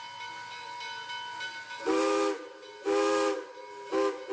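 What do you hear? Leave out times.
Pennsylvania Railroad 643, a 0-6-0 steam switcher, hissing steam.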